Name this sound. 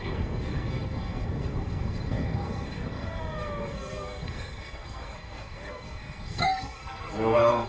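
wind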